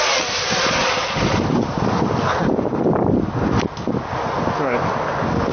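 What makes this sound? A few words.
chainsaw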